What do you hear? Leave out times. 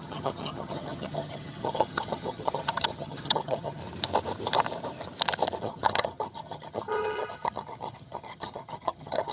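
Hard shell of a stone apple (wood apple) being scraped and knocked at in an effort to break it: a dense, irregular run of scratching and small clicks.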